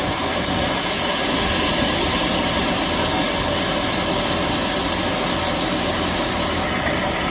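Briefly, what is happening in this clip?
Flufftastic cotton candy machine running, its motor and spinning head giving a steady, even hum.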